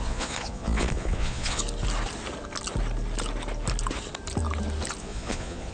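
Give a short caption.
A person chewing and biting food close to the microphone, with small crunches and wet mouth clicks.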